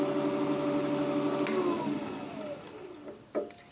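Jet 1840 wood lathe running with a steady hum, then a click about one and a half seconds in as it is switched off, its whine falling as the spindle winds down to a stop. A single knock follows shortly before the end.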